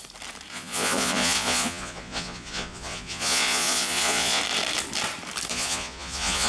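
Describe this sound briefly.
Plastic mailer bag and bubble wrap being handled and pulled open by hand, crinkling and crackling irregularly.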